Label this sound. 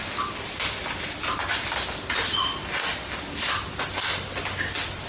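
paper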